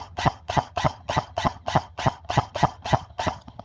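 Airsoft rifle firing single shots in quick succession, about three a second, with a short run of fainter ticks near the end before the shots resume.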